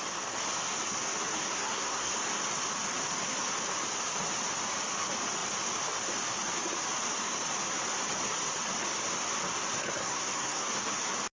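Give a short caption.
A steady high-pitched hiss with a few sharp plastic clicks as the car's ceiling grab handle is worked loose.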